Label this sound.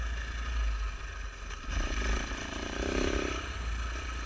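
motorcycle engine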